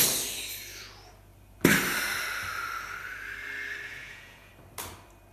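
Breathy exhales blown close into a studio microphone: a short whoosh with a falling pitch at the start, a longer one of about two and a half seconds from about one and a half seconds in, and a brief puff near the end.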